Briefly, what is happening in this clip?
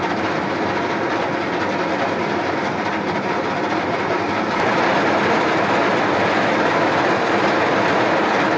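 Heavy diesel equipment working, with a Caterpillar compact track loader's wheel saw attachment grinding through concrete pavement: a dense, steady mechanical clatter. It changes abruptly in loudness and character several times.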